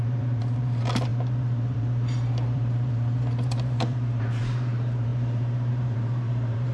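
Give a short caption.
A steady low machine hum.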